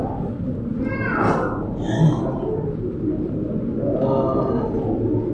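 Steady background noise of a busy airport walkway, with indistinct voices rising out of it now and then.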